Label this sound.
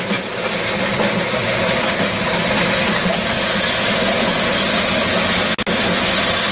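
steam locomotive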